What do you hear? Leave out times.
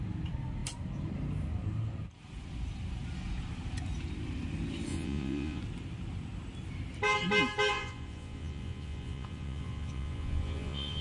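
Steady rumble of road traffic.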